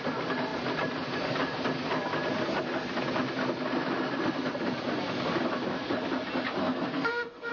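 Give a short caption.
Steam traction engine working: a loud, steady hiss of steam with mechanical clatter.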